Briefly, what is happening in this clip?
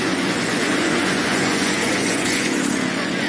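A car engine and motorcycle engines running hard and steady as they circle the vertical wooden plank wall of a well-of-death pit.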